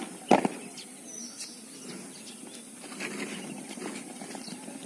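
A squad of cadets' boots stamping on concrete in unison twice, about half a second apart, on a drill command, followed by soft scuffing and shuffling of boots and uniforms as they dress the line.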